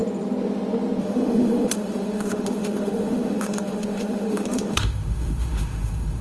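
Light plastic clicks and taps as a plastic popsicle mould and its stick lids are handled and fitted, over a steady low hum that stops about five seconds in.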